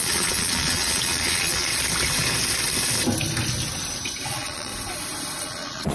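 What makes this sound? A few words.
water tap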